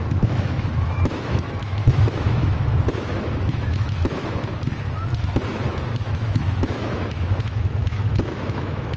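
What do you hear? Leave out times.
Professional display fireworks going off in rapid succession: a dense, unbroken run of sharp bangs and crackling bursts over a steady low rumble.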